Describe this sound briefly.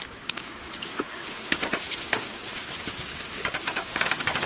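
A rag scrubbing over a primed sheet-steel car trunk floor panel, wiping it down with solvent: an uneven rubbing with scattered short clicks and knocks against the metal.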